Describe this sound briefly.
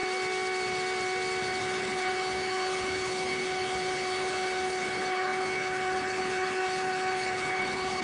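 A small engine running at high, steady revs with a clean whine.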